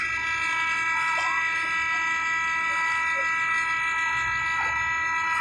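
A steady high-pitched machine whine of several tones held level, with a faint low engine rumble swelling briefly about four seconds in.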